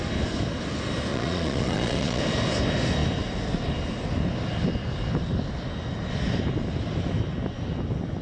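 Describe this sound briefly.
Douglas TA-4 Skyhawk's jet engine running during a taxi: a steady roar with a high whine.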